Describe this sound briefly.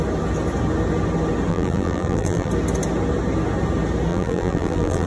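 Steady hum and whir of equipment cooling fans and air handling in a telephone switching room, with a few faint light ticks from hand work on the metal fan tray.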